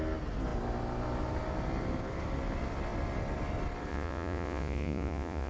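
Motorcycle engine accelerating. Its pitch climbs steadily, drops once about half a second in as it shifts up a gear, then climbs again.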